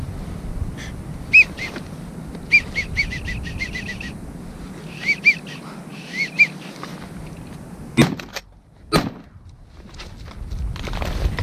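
A run of short, high, rising-and-falling whistles like wigeon calls, then two shotgun shots about a second apart from a pump-action shotgun, which bring down two ducks.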